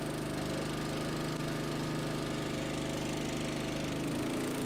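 Small Honda petrol engine running a fire-fighting water pump under load, a steady engine note while the pump drives water through the hose; about four seconds in, the engine note changes.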